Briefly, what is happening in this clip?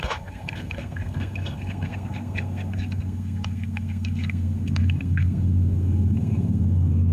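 Small metal clicks and taps as screws, washers and a steel bracket are handled and fitted onto a plastic lock housing.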